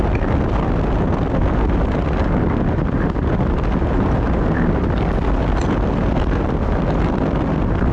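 Steady low wind rumble on the camera microphone and road noise from a motorcycle running at highway speed on a wet road.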